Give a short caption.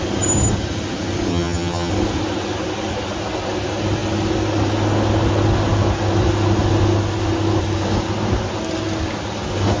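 Diesel engine of a heavy land-clearing machine running steadily at working speed, with a constant tone held over the engine drone.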